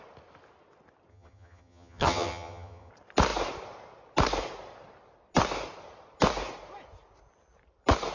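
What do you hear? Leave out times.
Eleven pistol shots from a TISAS MAC 9 DS 9mm, each a sharp crack with a short echo.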